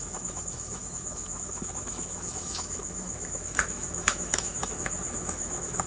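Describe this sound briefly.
Two young rabbits chewing raw green beans close to the microphone, with irregular crisp crunches and snaps. A steady high-pitched whine runs under the chewing.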